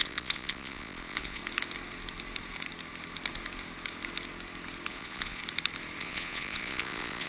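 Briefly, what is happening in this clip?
Honda CRF250X dirt bike engine running under way on a gravel track, heard from the bike itself with wind rumble on the microphone.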